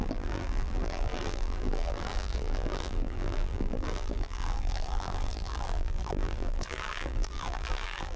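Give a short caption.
Freezer frost crunching as it is chewed.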